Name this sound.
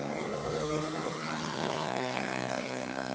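ATV engine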